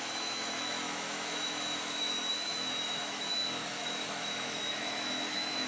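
RIDGID B-500 portable pipe beveling machine running and cutting a weld bevel on the end of a steel pipe: a loud, steady motor and cutting noise with a thin, high whine held throughout.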